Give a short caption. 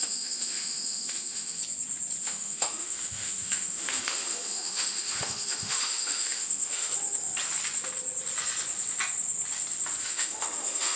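Crickets trilling at night.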